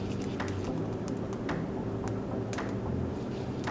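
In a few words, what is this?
clicks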